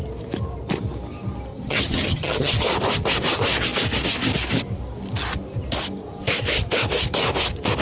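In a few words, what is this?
shoe brush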